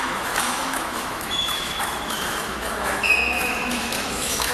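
Celluloid-type table tennis balls clicking off paddles and tables in quick rallies across several tables, echoing in a large hall, with a few high-pitched squeaks held for about a second.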